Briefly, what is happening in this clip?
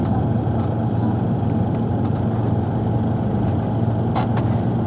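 Busy city street: crowd voices and road traffic, with a steady low engine hum.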